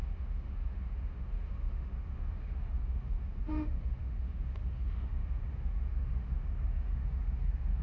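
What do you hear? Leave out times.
Steady low rumble.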